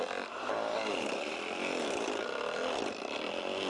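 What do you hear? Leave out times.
Garden shredder running and chewing up a long tree branch fed into its hopper. Its pitch keeps sagging and recovering as the wood bites.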